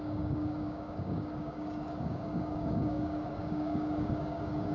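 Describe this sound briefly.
ZSSK class 163 electric locomotive drawing a passenger train in along a platform, a steady whine over rumbling wheels that grows louder as it approaches.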